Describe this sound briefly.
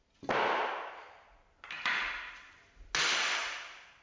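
Hatchet chopping into the wooden pieces of a broken chair on a concrete floor: six sharp strikes, each ringing out in the bare room.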